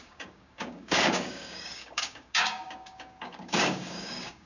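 Several sharp metal knocks and clanks from a truck cab door being worked, a few of them ringing briefly.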